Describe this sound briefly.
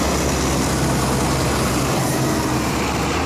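Tractor engine running as tractors drive along a snow- and slush-covered road: a steady low engine hum under an even rush of road noise.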